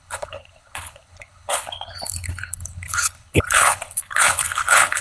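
Close-up crunching as a person bites and chews raw cucumber slices: irregular crisp crunches, sparse at first and louder and closer together from a little past halfway.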